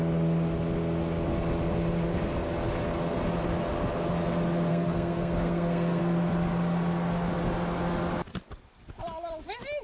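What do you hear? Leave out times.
Small outboard motor on an aluminium boat running steadily at speed.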